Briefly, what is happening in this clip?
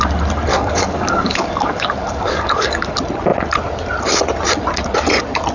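Close-miked wet eating sounds: irregular chewing and lip smacks, with fingers squelching through oily mutton curry and tearing meat from a curried mutton head.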